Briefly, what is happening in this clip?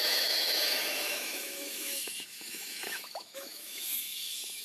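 Inflatable camping pillow being blown up by mouth through its valve.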